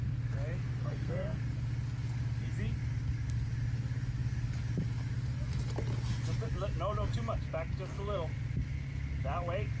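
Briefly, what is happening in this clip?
Jeep Wrangler JK engine running at crawling speed, swelling and easing as the Jeep works over rocks and a culvert pipe.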